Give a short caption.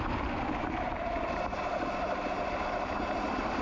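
Sur-Ron X electric dirt bike's motor and drivetrain whining while ridden.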